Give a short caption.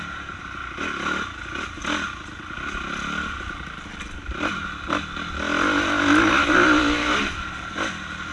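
A 2016 Honda CRF250R's single-cylinder four-stroke engine revving up and down with the throttle as the dirt bike is ridden hard over rough ground.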